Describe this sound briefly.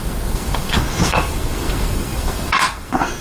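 Irregular clicks, knocks and rattles of hand tools and metal parts as a Mitsubishi E500 VFD is unscrewed and worked out of its sheet-metal case.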